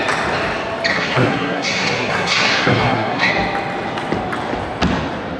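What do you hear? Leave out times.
Table tennis rally in a large hall.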